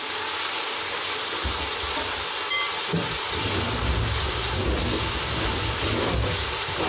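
Chicken and vegetables sizzling gently in oil in a stainless steel pot on a gas burner: a steady hiss, with a few light knocks from about three seconds in.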